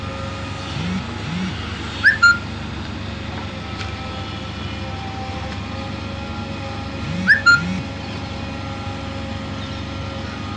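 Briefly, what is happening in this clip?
JCB 3DX backhoe loader's diesel engine running steadily as it works its backhoe arm loading soil into a tipper truck.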